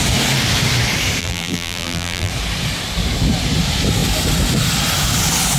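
Steady hiss of rain and car tyres on a wet street, with a low rumble underneath. The hiss swells near the end as a car passes close by.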